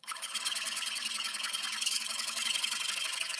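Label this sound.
hand sanding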